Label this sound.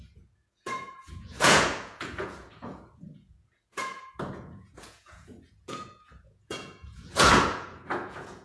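badminton racket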